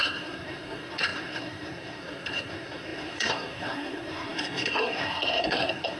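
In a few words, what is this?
spatula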